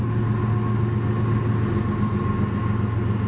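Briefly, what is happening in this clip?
Diesel locomotives on a coal train running, a steady low drone with several held tones above it.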